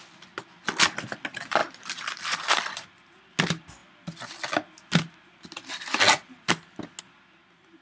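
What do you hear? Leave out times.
Trading-card foil packs and cards being handled on a wooden table: irregular rustling and crinkling with light taps and clicks.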